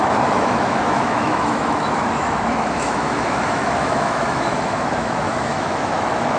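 Steady city road traffic noise.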